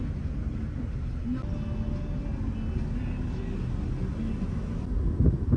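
Steady low rumble of road and engine noise inside a moving car's cabin, with a few heavy low thumps near the end.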